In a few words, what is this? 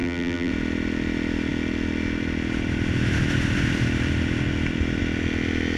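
motorcycle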